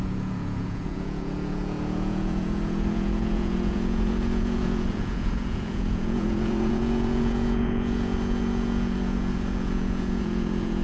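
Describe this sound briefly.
Motorcycle engine running under way, its revs falling and rising with gear changes and throttle, over a low wind rumble on the microphone.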